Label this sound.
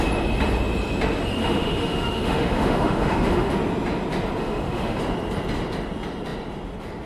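ambient noise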